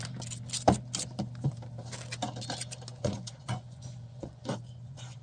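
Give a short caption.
Hand tools scraping and clicking against stone and mortar in quick, irregular strokes.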